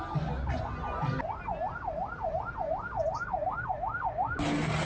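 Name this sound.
diesel truck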